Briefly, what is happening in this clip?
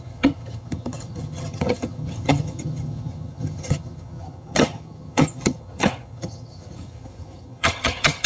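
Handheld electric wood router running and cutting along a wooden frame.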